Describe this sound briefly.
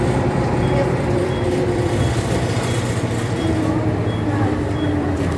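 Renault Citybus 12M city bus heard from inside the passenger cabin, its diesel engine and drivetrain running.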